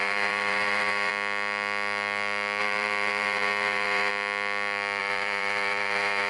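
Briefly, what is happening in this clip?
1948 ED 2cc Competition Special model diesel engine running at about 6,000 RPM, turning a 10x6 propeller.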